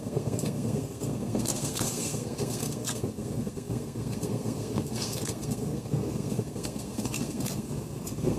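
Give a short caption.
Jack Russell terrier suckling on a Great Dane's fur as if nursing: faint, irregular wet clicks and smacks of her mouth, a few sharper ones standing out now and then.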